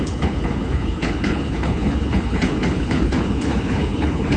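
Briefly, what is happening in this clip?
New York City subway train rolling past on the elevated line, a heavy rumble with the clack of wheels over rail joints that grows louder as it passes.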